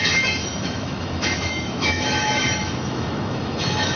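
Intermodal container freight train rolling past with a steady rumble, its wheels squealing in high-pitched bursts that come and go three times.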